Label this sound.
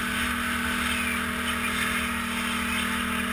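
ATV engine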